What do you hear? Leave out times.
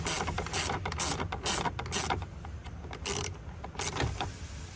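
Hand ratchet wrench clicking in quick, even runs as bolts are undone.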